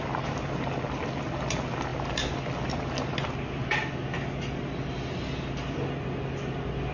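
Spicy fish stew with ramyeon noodles bubbling at the boil in a metal pot, with metal tongs clinking against the pot a few times in the middle as the noodles are stirred and lifted.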